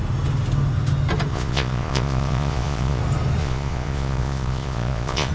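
Steady low rumble of a vehicle engine running, with a few light metallic clinks from tools and parts being handled at a truck's wheel hub.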